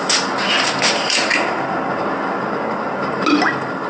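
A few light knocks and clinks of a glass olive oil bottle being taken from a shelf and handled, the loudest one late on.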